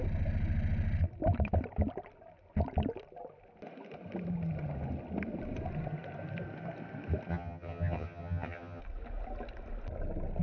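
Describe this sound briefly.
A diver breathing through a regulator underwater.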